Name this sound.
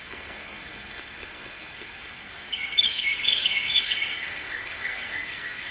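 bird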